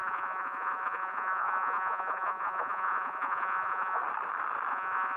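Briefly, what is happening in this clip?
Mountain bike riding over snow and slush: a steady rushing of tyre and wind noise with rattling from the bike, broken by a few sharp knocks as it jolts over bumps.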